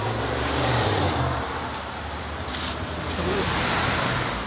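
Road traffic: a motor vehicle's low engine rumble and road noise, swelling to its loudest about a second in and then easing.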